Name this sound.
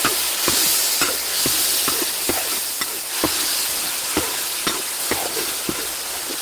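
frying food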